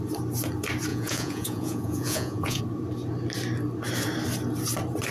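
A deck of oracle cards being shuffled by hand: faint, scattered soft ticks and rustles of the cards riffling against each other.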